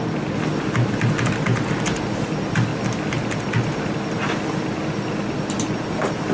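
Typing on a computer keyboard: irregular key clicks, a few louder ones near the end.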